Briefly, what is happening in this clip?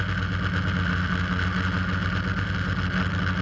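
Quadcopter drone's electric motors and propellers buzzing steadily in flight, heard up close from the drone itself, the pitch shifting a little now and then as it manoeuvres.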